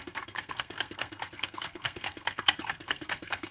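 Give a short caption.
Homemade tin-can Stirling engine running and driving its small water pump.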